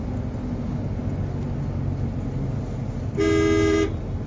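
A car horn sounds once, a two-note blast of about half a second near the end, over the steady low hum of a car's engine and tyres heard from inside the cabin.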